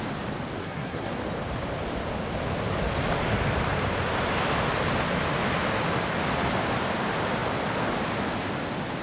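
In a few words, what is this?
ocean waves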